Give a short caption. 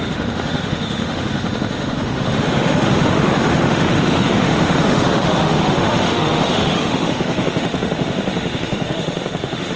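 Boeing CH-47F Chinook tandem-rotor helicopter running on the ground with both rotors turning: a dense, fast rotor chop under a steady high whine from its turbine engines.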